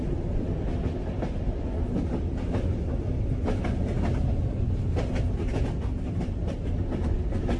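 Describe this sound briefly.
Train running along the tracks: a steady low rumble with a rapid clickety-clack of wheels over the rails.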